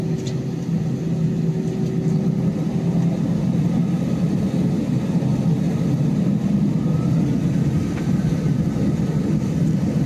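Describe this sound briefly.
Airbus A320's jet engines heard from inside the cabin, spooling up to takeoff thrust for the takeoff roll.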